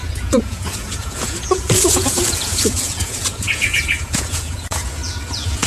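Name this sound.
bird chirps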